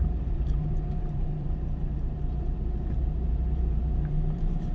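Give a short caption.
Car engine and road rumble while driving in city traffic.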